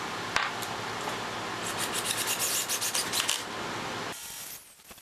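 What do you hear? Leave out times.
Woodworking power tools in a series of cuts.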